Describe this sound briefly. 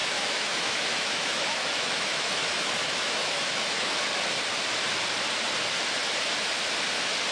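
Multnomah Falls pouring over its rocky lip: a loud, steady rush of falling water that does not change.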